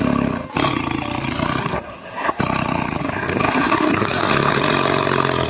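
Tiger roaring: three long roars in a row, the last lasting about three seconds.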